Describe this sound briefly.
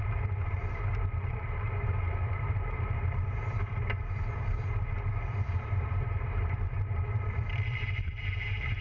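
Wind rushing over a camera mounted on a bicycle trailer during a downhill road descent, with a deep rumble from the road and tyres.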